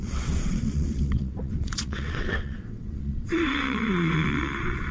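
A man's long breathy sigh, falling in pitch, about three and a half seconds in, over a steady low rumble with a few small knocks.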